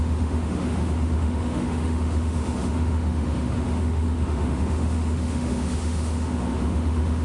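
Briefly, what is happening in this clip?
Tugboat's diesel engine running steadily under way.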